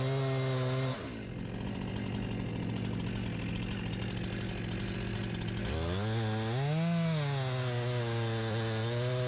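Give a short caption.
Stihl chainsaw bucking logs into firewood.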